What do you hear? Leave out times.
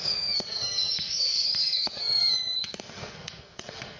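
GIMAT TB222 Tropic consumer fireworks battery firing.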